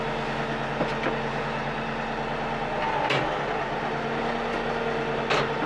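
Compact tractor engine idling steadily, with a few sharp knocks or clunks: two faint ones about a second in, a loud one about three seconds in, and two more near the end.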